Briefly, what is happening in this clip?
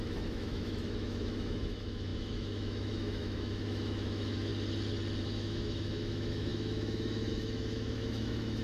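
Peterbilt 359's 425 hp Caterpillar 3406 inline-six diesel running steadily under load while hauling a heavy trailer.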